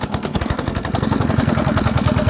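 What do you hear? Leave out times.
Single-cylinder diesel engine of a pump set firing with a fast, even chug.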